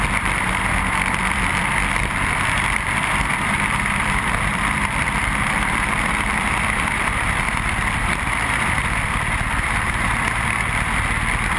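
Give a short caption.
Briggs & Stratton Animal single-cylinder four-stroke kart engine running steadily at racing speed, with wind rushing over the onboard microphone. The engine note shifts only slightly through the lap.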